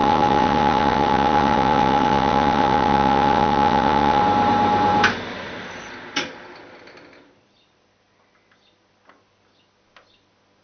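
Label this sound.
lathe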